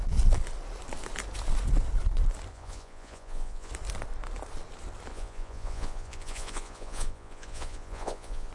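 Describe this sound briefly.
Footsteps through dry leaf litter and twigs on a forest floor, with brush rustling, in an uneven walking rhythm.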